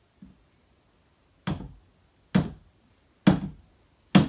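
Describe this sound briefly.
Mallet blows on a homemade socket-and-bolt press tool, driving a star nut down into a bike fork's steerer tube. A few light taps come first.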